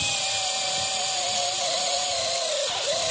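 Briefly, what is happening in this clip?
21-volt cordless drill driving a self-drilling screw into a steel flat bar.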